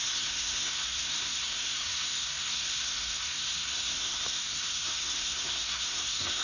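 Skin-on chicken thighs sizzling steadily on a hot gas grill plate, fat spitting as they sear.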